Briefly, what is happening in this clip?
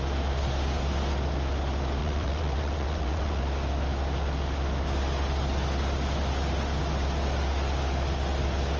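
Steady drone of a small propeller airplane's engine in level flight, with a strong, constant low hum under an even rushing noise.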